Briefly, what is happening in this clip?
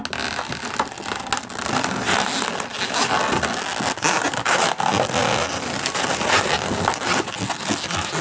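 Inflated latex twisting balloons rubbing against each other in the hands as a clear balloon's tail is stretched and wrapped around a balloon butterfly.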